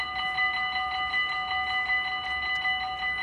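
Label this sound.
crossing bell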